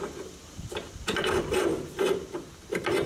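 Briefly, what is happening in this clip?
Flat steel bar being slid and repositioned in a bench vise: short metal scrapes and clinks, coming in three bursts.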